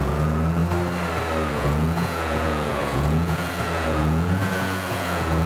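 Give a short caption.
Vintage Vespa P200 scooter's single-cylinder two-stroke engine running just after a flooded start, its revs rising and falling repeatedly as the throttle is worked.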